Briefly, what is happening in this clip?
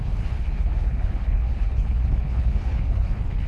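Wind buffeting the microphone: a steady, irregularly fluttering low rumble with no distinct tones or events.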